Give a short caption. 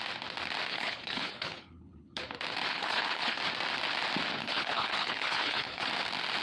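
Ground fountain fireworks spraying sparks: a steady hissing crackle thick with tiny pops.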